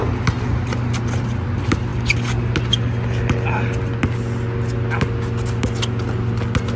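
A basketball bouncing on an outdoor asphalt court as a player dribbles and moves with it: about nine sharp bounces at uneven intervals, with sneakers scraping on the court, over a steady low hum.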